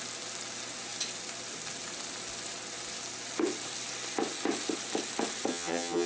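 Ground beef sizzling in olive oil in a pot; about three and a half seconds in, a wooden spatula starts scraping and breaking up the meat in quick strokes, about four a second.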